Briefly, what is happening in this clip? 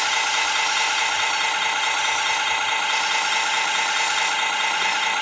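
Radio-controlled model construction machines running with a steady, unchanging mechanical drone while a scale excavator digs mud and loads it into a model dump truck.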